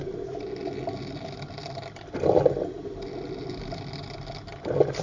Haltern - Coffee machine
The lovely sound of stertorousness of the coffee machine in the morning.